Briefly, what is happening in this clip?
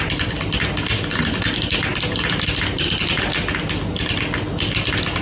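Fast, continuous typing on a mechanical keyboard fitted with CMK Peach Blossom keycaps: a dense, unbroken stream of key clacks, keys struck in quick succession as in a typing speed test.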